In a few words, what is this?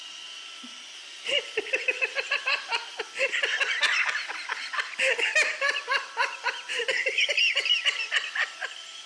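laughter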